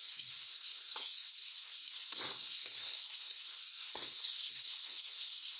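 Sliced onions frying in hot ghee in a steel karahi, a steady sizzle, while a spatula scrapes and stirs them against the pan about five times.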